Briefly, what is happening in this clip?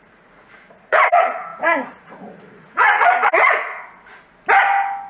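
Wolfdogs play-barking and yowling at each other: loud pitched calls that bend up and down in pitch, in bunches of two or three with short quiet gaps between.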